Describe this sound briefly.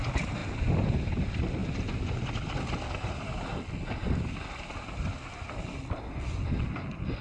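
Wind buffeting the microphone and the steady rumble and rattle of a mountain bike running fast down a bike-park trail.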